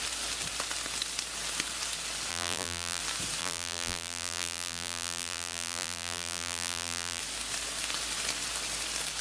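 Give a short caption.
T-bone steak sizzling on a charcoal grill over open flame: a steady hiss with scattered pops and crackles.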